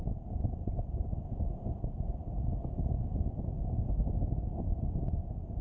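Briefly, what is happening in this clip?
Wind buffeting the microphone of a camera worn by a paraglider pilot in flight: a loud, steady low rumble.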